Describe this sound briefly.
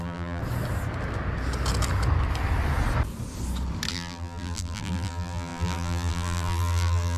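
Aerosol spray-paint can hissing in many short strokes as outline lines are sprayed onto a rough wall, over a continuous low rumble whose pitch wavers up and down.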